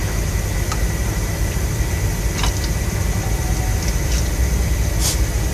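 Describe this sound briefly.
Steady low rumble of the semi truck's idling engine, with a few light clinks of cutlery on glass dishes scattered through it.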